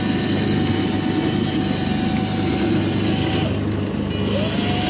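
An electric fishing reel's spool whining steadily as the line pays out in freespool toward the bottom. The whine stops a little before four seconds in, then rises again and holds near the end, over the steady low running of a boat engine.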